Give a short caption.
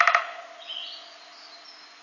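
Downy woodpecker drumming.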